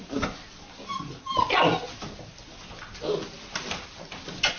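Young Vizsla puppies whimpering and yipping in short, high calls, the loudest about two seconds in, with a few light knocks as they scramble about.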